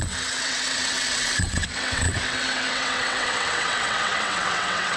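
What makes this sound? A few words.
demolition hammer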